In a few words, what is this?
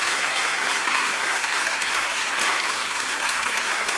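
applause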